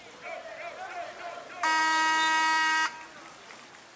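A timing horn at a water polo game sounds once, a single steady buzzing tone held for just over a second before cutting off. Voices shout just before it.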